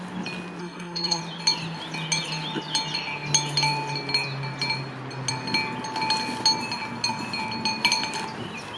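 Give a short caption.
Small bells tinkling and clinking irregularly.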